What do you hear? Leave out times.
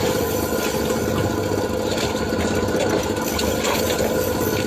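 A boat's engine running steadily with a fast mechanical chatter.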